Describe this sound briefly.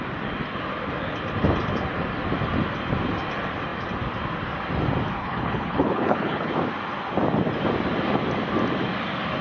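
Boeing 777-300ER's twin GE90-115B jet engines running at taxi power: a steady jet noise with a few brief louder low bumps.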